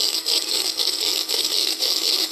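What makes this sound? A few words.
toy train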